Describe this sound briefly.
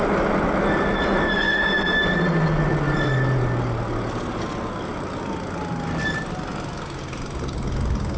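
Electric bike motor whining steadily over tyre and wind noise on pavement.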